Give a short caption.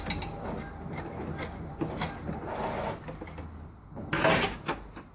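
Clicks, taps and scraping of hands and a screwdriver working at the wiring inside an opened Epson XP-342 inkjet printer, pulling flat spade connectors off its circuit board.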